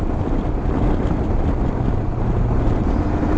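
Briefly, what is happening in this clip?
Royal Enfield Himalayan motorcycle riding at highway speed: steady wind noise on the microphone over the engine and the tyres on the wet road.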